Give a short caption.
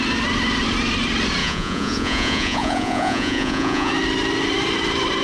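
Radio-controlled off-road truck's electric motor and drivetrain whining, the pitch rising and falling as the throttle is worked.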